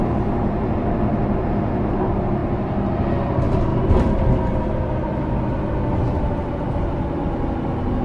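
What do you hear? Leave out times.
Solaris Urbino 18 articulated diesel city bus with a Voith automatic gearbox running through a stretch of its route.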